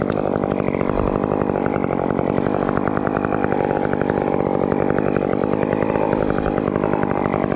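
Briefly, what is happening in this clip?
Chainsaw running continuously at high speed, its pitch sagging and recovering again and again as it works.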